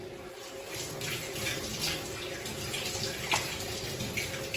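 Soft, wet tearing and squelching of cooked eggplant being pulled apart by hand into strips: a string of small irregular sounds over a steady low hum.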